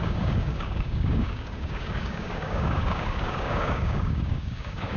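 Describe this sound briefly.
Wind rushing over the microphone of a camera carried by a skier moving downhill, with the hiss of skis sliding on the snow swelling and fading several times.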